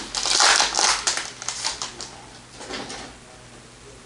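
A 2020 Bowman Mega Box trading-card pack wrapper being torn open and crinkled by hand, with a few sharp rustles in the first second or two that taper off into faint handling of the cards.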